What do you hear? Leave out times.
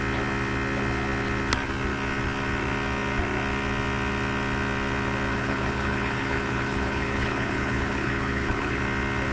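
Steady electrical mains hum made of several steady tones.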